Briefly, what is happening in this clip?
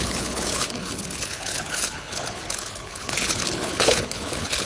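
Clear plastic bags crinkling and rustling as they are handled, in irregular crackles with a few sharper bursts.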